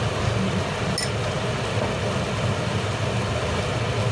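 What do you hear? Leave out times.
Steady low hum in the kitchen while a pan of seafood chilli-paste stir-fry cooks on an electric hob.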